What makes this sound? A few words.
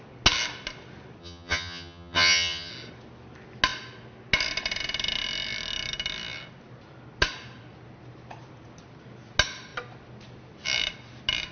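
head bolts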